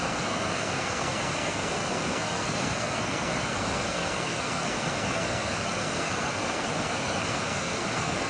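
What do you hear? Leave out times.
Roughlock Falls, a waterfall, pouring steadily with an even, unbroken rush of falling water.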